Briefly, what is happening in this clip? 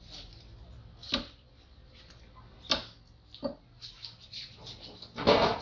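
Heavy cleaver chopping parrotfish into cube-sized pieces on a wooden log chopping block: sharp, separate chops at uneven intervals.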